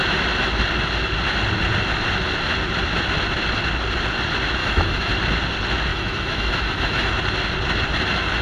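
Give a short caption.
Steady wind rush and road noise from a truck driving at highway speed, picked up by a camera on its hood.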